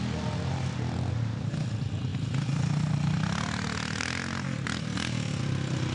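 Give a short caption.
Vintage CCM scrambles motorcycle being ridden round the course, its engine note rising and falling with the throttle.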